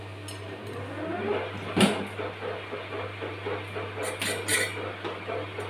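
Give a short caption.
Metal lathe with a motorcycle wheel clamped in its chuck.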